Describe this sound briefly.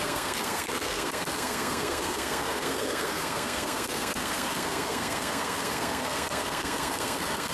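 Stream water running steadily, with a few faint clicks.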